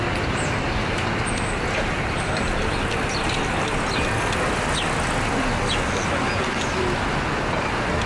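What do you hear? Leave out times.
Busy outdoor street ambience: a steady wash of crowd and traffic noise, with short high bird chirps scattered throughout and a few faint clicks.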